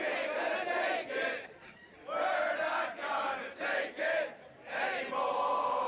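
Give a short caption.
A crowd of voices shouting and yelling together in several loud bursts, with brief lulls between them.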